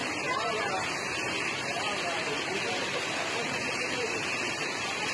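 A steady, loud rushing noise with people's voices over it, cutting off suddenly near the end.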